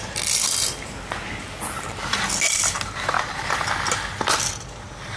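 Hard plastic toy pieces clicking and clattering as they are handled: a short scrape early on, then a few separate sharp knocks, the loudest about two seconds in.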